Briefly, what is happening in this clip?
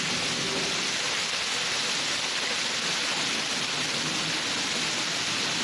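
Steady rushing hiss of falling water.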